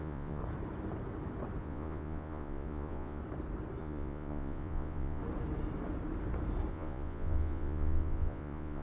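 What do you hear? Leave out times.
Outdoor city-square ambience: distant voices and traffic over a steady faint hum.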